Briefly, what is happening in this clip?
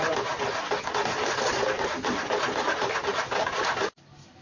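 A spoon stirring a thick cornmeal batter in a metal pot.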